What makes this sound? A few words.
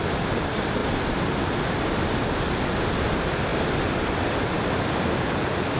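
river water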